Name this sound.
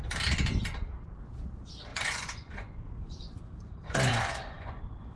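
ratchet wrench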